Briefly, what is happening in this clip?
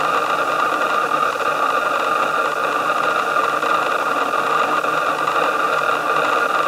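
Steady, unchanging whir from a Canon 500mm f/4 L IS lens's image-stabilizer motor, picked up by the camera's built-in microphone.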